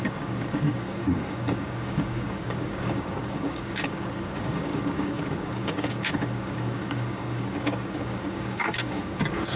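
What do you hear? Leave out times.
Irregular metallic clicks, taps and knocks as the parts of an old gyro unit are handled, turned over and set down on a desk.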